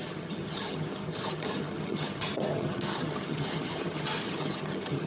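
A marker writing on a whiteboard: a run of short scratching strokes as letters are drawn. Two sharper taps stand out, one about two and a half seconds in and one near the end.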